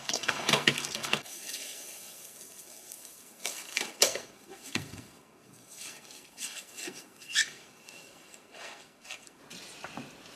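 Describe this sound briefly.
Kitchen mixing sounds: utensils clinking and scraping against a glass mixing bowl.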